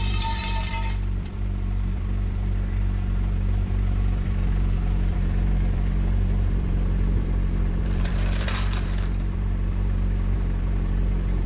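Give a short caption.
Turbocharged Honda Civic four-cylinder idling steadily through a freshly built 2.5-inch exhaust, with a ticking from the front of the engine that the owner puts down to valves needing adjustment.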